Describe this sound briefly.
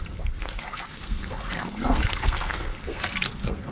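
Kayak paddle strokes in calm river water: the blades dip and pull, with irregular small splashes and drips running off the blades.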